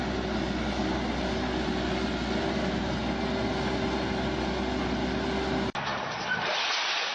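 Diesel engine of a Case backhoe loader running steadily, with a constant hum and one steady tone. About five and a half seconds in it cuts off suddenly and gives way to a rougher, noisy rush of sound.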